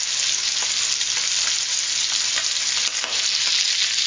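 New York strip steak searing in melted butter and oil in a nonstick frying pan: a steady sizzle with small crackles and pops, and one sharper pop near the end.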